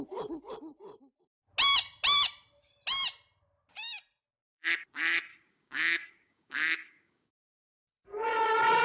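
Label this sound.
duck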